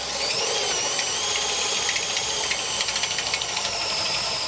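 Electric hand drill boring into a steel angle bracket, its motor whining steadily under load, the pitch rising over the first second and then holding.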